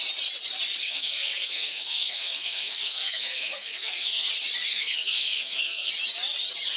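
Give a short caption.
Many caged oriental magpie-robins (kacer) singing over one another in a dense, unbroken chorus of quick chirps, trills and whistles.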